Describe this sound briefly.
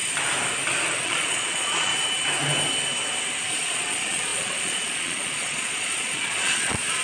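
Fiber laser pipe-cutting machine at work: a steady hiss at the cutting head, with a faint high whistle that comes and goes.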